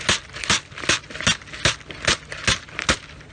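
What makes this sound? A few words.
water bottle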